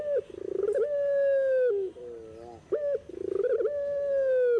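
Young puter (Barbary dove), about three months old, cooing: two full coo phrases, each a short note, a rolling rise, then a long held coo that falls slightly at its end, followed by a wavering trail of notes.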